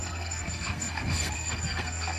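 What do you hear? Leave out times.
Bulldozer working dirt: its diesel engine runs steadily under load with a constant high whine and a continuous rattle and clank.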